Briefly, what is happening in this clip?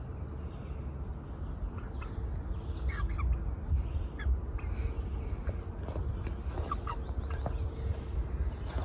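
Chickens making scattered short, soft clucks and calls, over a steady low rumble.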